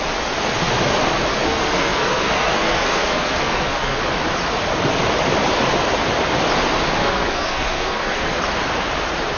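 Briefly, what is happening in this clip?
Ocean waves washing onto a sandy beach.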